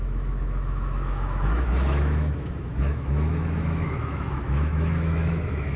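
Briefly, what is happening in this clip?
Scania truck's diesel engine heard from inside the cab, pulling under acceleration. The revs climb and drop back several times as the driver shifts up through the gears.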